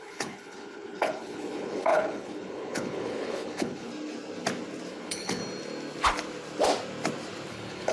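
Wooden pestle pounding a mix of meat, onion and cassava flour in a pilão mortar to make farofa: irregular dull thuds, roughly one a second, with a few louder strikes.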